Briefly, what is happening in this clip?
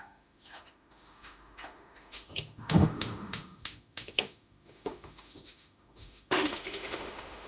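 Kitchenware handled in a small space.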